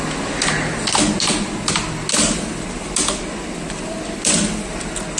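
Computer keyboard being typed on slowly: a dozen or so single key clicks at uneven intervals.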